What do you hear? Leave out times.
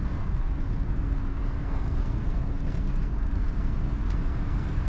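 A car driving: steady engine and road noise with a low, even drone.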